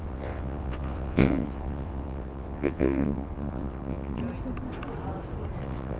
Florianópolis, SC, Brasil - School's Playground - Parquinho do Colégio
After appreciating various soundscapes on this site, we recorded the soundscape of our school's playground. The students remained silent for the first minute to record the sounds from this place and also external sounds. Then, the students started playing, recreating the sounds of children using the playground.
Depois de apreciar várias paisagens sonoras no site, gravamos a paisagem sonora do parquinho de nosso colégio. Os(as) alunos(as) permaneceram em silêncio durante o primeiro minuto para registrar os sons do ambiente e externos ao parquinho. Em seguida, os(as) estudantes começaram a brincar pelo parquinho, simulando este ambiente enquanto está sendo utilizado por crianças.